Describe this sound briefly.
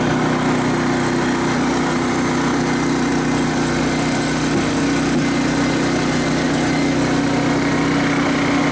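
Small engine of a forestry monorail carrier running steadily as the carrier moves along its steel rail, a constant drone with no change in loudness.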